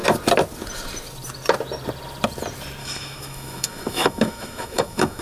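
A plastic trim tool clicking and knocking against the plastic fasteners under a Porsche 981 Boxster's side sill panel as they are twisted a quarter turn. The sound is a series of irregular light clicks.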